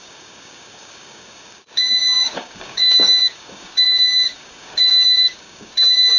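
Electric bread machine beeping five times, about once a second, each beep about half a second long and starting about one and a half seconds in: its end-of-cycle signal that the loaf has finished baking.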